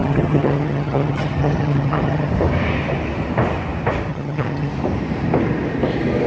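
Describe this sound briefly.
City street traffic: a steady rumble of vehicles passing on the road beside the sidewalk.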